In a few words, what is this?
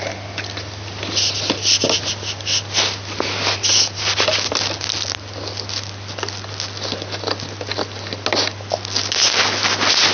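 cough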